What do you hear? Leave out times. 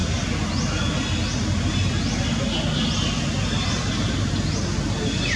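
Outdoor ambience.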